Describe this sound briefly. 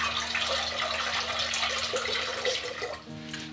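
Water running from a kitchen tap into a metal saucepan, splashing into the pot.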